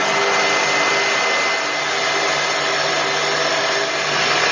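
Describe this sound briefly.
Metal lathe turning a steel tractor wheel-axle shaft: the machine runs steadily with the hiss of the tool cutting and several steady whining tones.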